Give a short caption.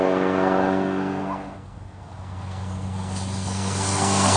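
Subaru WRX rally car's turbocharged flat-four engine accelerating hard through the gears at several passes. The revs climb and fall back repeatedly at each gear change, with a rushing hiss as the car goes by.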